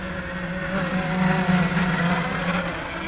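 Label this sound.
drone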